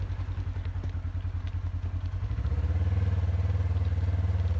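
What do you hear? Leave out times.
ATV engine running on the move, with a fast, even low pulse.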